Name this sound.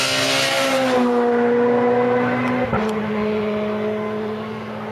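paramotor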